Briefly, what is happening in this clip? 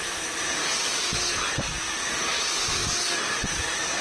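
Handheld hair dryer running steadily, blowing on hair being brushed out with a paddle brush.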